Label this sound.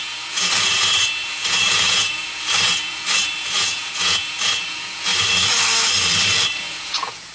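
rotary tool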